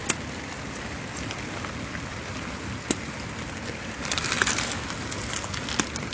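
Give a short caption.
Steady heavy rain falling, with a wood cooking fire crackling and giving about five sharp pops.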